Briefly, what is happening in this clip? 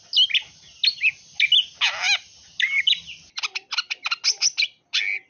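Long-tailed shrike (cendet) singing: a fast, nearly unbroken chatter of short, sharp, high notes.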